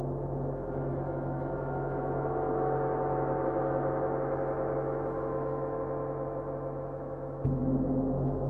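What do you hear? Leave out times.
Several large hanging gongs played with soft mallets, ringing on together in a slow improvisation.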